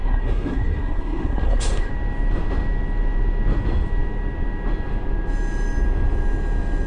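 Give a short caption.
Akechi 100-series diesel railcar (Niigata DMF13HZ engine, TACN-22-1601 transmission) running downhill at a steady speed with its converter brake (hydraulic retarder) held on. A steady whine sits over the rumble of the wheels on the rails, heard inside the car.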